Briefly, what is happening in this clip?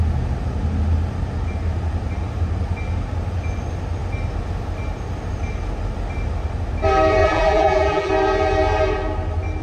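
A rushing creek and an approaching EMD SD40-2 diesel locomotive, its low engine rumble slowly growing.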